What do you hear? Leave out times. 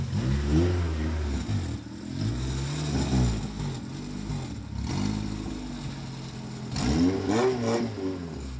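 Honda EK Civic's naturally aspirated K24 four-cylinder being revved in short blips.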